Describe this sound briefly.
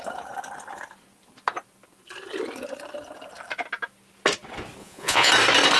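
Thick custard ice-cream base poured from a stainless steel pot through a funnel into glass mason jars, the pitch of the filling rising as each jar fills: two pours.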